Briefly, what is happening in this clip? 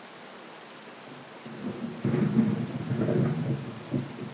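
Thunderstorm: steady rain falling.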